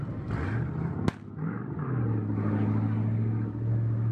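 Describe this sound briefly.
Workboat's inboard engine running.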